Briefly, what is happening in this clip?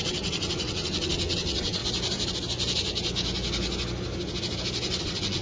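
Low, steady machine hum with a fast, even pulsing, like a small motor or fan running in the room.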